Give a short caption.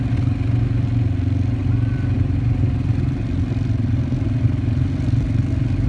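Quad bike (ATV) engine running steadily under way on sand.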